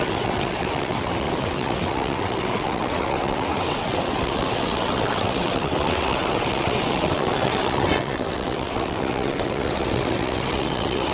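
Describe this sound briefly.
Busy city road traffic.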